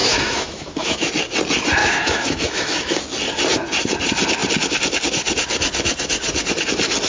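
Small dauber brush scrubbing black wax shoe polish into the toe of a leather shoe, with quick, even back-and-forth strokes several times a second, which stop shortly before the end.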